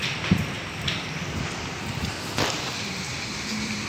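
Steady outdoor background hiss with wind rumbling on the microphone, a few low thumps in the first half-second, then scattered faint clicks.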